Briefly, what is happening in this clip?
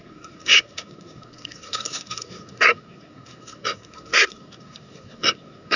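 Magpies feeding on snow.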